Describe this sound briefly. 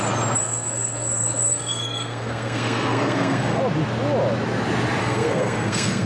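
A car's interior while driving in city traffic: a steady low engine drone under road and traffic noise.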